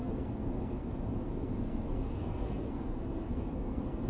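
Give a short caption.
Steady road noise of a car driving at highway speed, heard from inside the cabin.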